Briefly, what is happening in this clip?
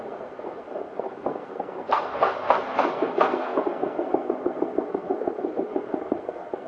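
Distant fireworks and firecrackers crackling without a break.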